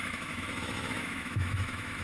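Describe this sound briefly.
Dirt bike engines idling, the nearest a KTM 350 XC-F four-stroke single.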